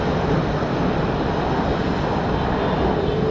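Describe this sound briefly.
Boeing 787-10's Rolls-Royce Trent 1000 engines running at taxi power as the jet rolls slowly by: a loud, steady rumble.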